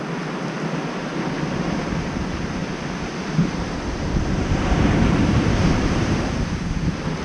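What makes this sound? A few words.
ocean surf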